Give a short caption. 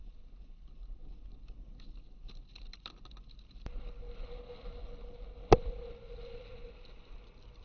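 Gear being handled aboard a plastic fishing kayak.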